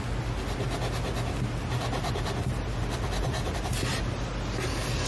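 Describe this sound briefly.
Kaweco AL Sport fountain pen's fine nib scratching softly across planner paper as it writes, with a few light ticks along the way.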